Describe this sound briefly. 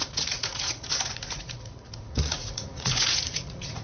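Foil Pokémon booster pack wrapper crinkling as it is handled and the cards are slid out, in two bursts of rustling.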